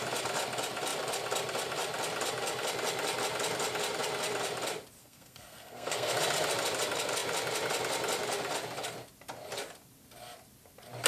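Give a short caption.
Singer Heavy Duty sewing machine stitching a tight zigzag bar tack through nylon webbing and pack cloth, running in three spells with short pauses.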